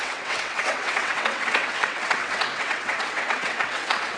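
Audience applauding: many overlapping hand claps at an even strength.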